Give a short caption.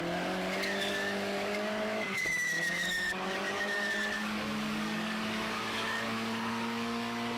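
Volkswagen Golf Mk4 doing a burnout.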